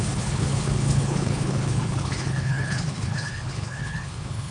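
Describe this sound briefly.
Outdoor forest ambience.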